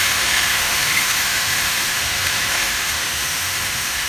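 Chicken curry sizzling in a nonstick frying pan as it is spooned out, a steady hiss that slowly dies down.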